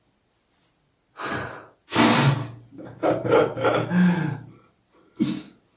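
A person's breathy vocal sounds: a sharp exhalation, then a longer breathy stretch with some voice in it, and a short puff of breath near the end.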